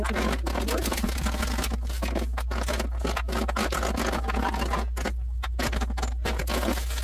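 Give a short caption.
Low, indistinct talk between two people, with light rustling and knocks of toys and bags being handled and sorted.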